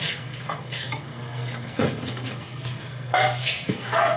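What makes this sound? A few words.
metal clinks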